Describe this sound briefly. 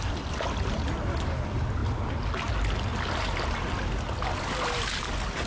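Water splashing and lapping as a hooked chum salmon thrashes at the surface by the shore, over a low wind rumble on the microphone.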